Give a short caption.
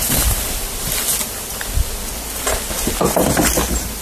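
Scattered, irregular light knocks and clicks of footsteps and saddle gear being handled.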